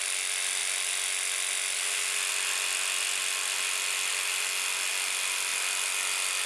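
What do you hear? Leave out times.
Jigsaw cutting a quarter inch off the bottom of a wooden door jamb, running steadily.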